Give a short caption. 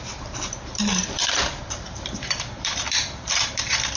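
Chopsticks and scallop shells clicking and scraping against each other and the serving tray: a string of short, irregular clicks and knocks.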